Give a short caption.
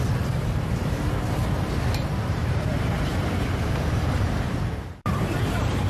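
Busy market-street ambience: motorbike and traffic noise mixed with the babble of voices nearby.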